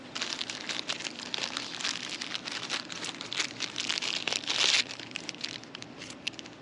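Handling noise around a new aluminium condenser fan blade: crinkling and scattered light clicks, loudest about four and a half seconds in, over a steady low hum.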